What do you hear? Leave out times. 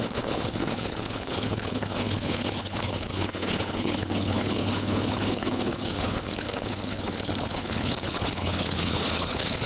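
Yamaha FZ-09's inline-three engine running at a steady road speed under constant wind rush.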